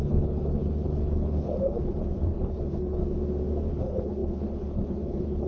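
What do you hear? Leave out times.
Kia Sportage (QL) race car's engine and road noise heard inside its cabin.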